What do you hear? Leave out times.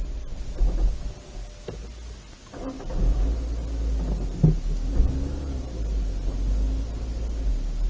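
Low rumble of a car's engine and cabin, heard from a dashcam inside the car as it creeps at walking pace.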